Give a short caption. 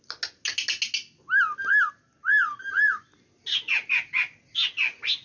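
Asian pied starling calling and singing close by: bursts of loud chattering and whistled notes with short pauses, including several phrases of three quick squeaky notes.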